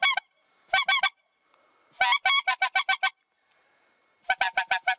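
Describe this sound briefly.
A mouth-blown goose call sounded in about a dozen short runs of quick, high honking notes with brief pauses between them.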